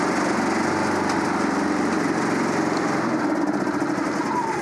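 Generac portable inverter generator running steadily while it powers battery chargers.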